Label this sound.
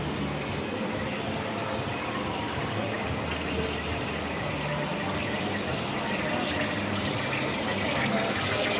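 running water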